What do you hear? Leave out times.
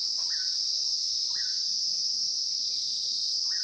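Steady, high-pitched drone of a chorus of insects.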